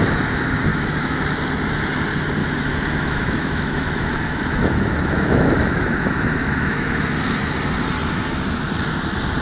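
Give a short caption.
Electric Align T-Rex 450 Pro RC helicopter's motor and rotors whirring steadily in flight, with strong wind gusting on the microphone now and then.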